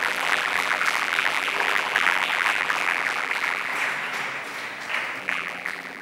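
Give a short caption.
Audience applauding.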